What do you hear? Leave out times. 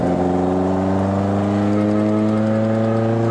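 1980 VW Scirocco Mk1 GT's four-cylinder engine heard from inside the cabin, accelerating hard in one gear with its pitch rising steadily.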